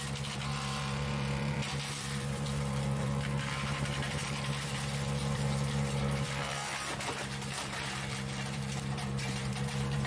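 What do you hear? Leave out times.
Barreto 3107C wood chipper running steadily under load while it chips sawmill scraps, its engine drone overlaid by a dense hiss and rattle of chips blowing out the discharge into the wooden chip box.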